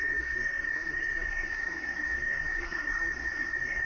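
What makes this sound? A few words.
whine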